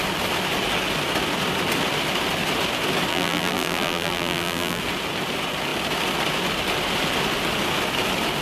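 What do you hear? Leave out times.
Rain falling on a car's roof and windscreen, heard from inside the cabin as a steady, even patter of drops.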